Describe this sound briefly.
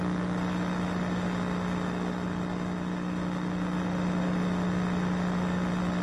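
A steady, unchanging hum with a low, even drone and a fainter tone above it, the kind of noise a machine or electrical system makes in a room.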